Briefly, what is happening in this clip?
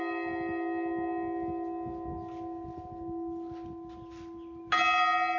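Bronze chapel bells rung by hand, their clappers pulled by ropes, in a Brazilian repique. A few opening strokes ring and slowly die away.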